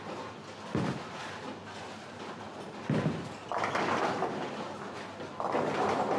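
Two bowling balls thud onto the lane about two seconds apart. Each is followed roughly two and a half seconds later by the clatter of pins being knocked down at the far end, echoing in a large hall.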